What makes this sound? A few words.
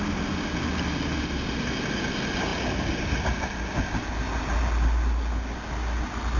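train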